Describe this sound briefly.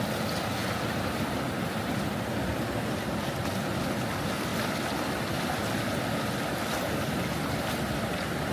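Steady rushing of floodwater, with wind noise on the microphone.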